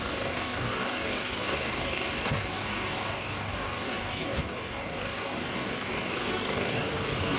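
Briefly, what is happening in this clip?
Hybrid double-decker bus standing at a stop with its engine and motor running steadily.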